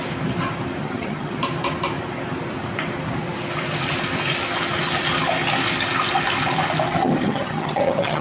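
Thick tamarind water mixed with ground masala poured from a vessel into a pot of onions frying in oil. A steady splashing pour builds from about three seconds in.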